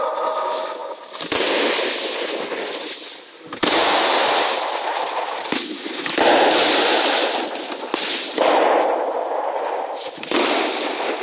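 Escrima sticks cracking together in sparring: about six sharp, irregular clacks, each ringing out in a long echo around a large hall.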